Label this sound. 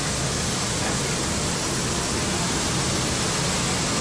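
jet aircraft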